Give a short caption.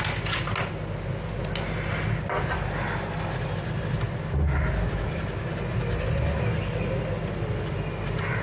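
Small handling sounds of a hand working on paper with a pencil-like tool: scattered light taps and scratches, against a low steady hum.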